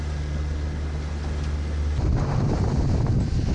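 Outboard motor on a small aluminium boat running at low speed with a steady low hum; about one and a half seconds in, the boat is under way at speed, the engine hum joined by rough, gusting wind noise on the microphone and rushing water.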